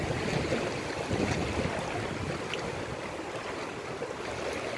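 Small waves washing over the stones of a rocky sea shore: a steady, even wash of water.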